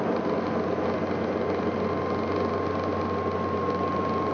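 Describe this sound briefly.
Cabin sound of a Saab 340B turboprop airliner descending to land: the steady drone of its propellers and engines with a low hum underneath.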